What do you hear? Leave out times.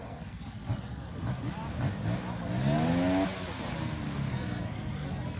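Trials motorcycle engines idling and being blipped in short revs as riders climb log steps.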